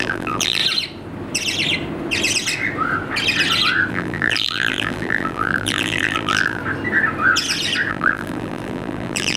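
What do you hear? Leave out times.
A group of budgerigars chattering: rapid, overlapping short chirps and harsher squawks, near continuous with a few brief lulls.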